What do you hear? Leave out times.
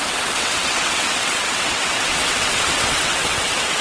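Flood-swollen creek rushing steadily, its churning brown whitewater making an even hiss of moving water.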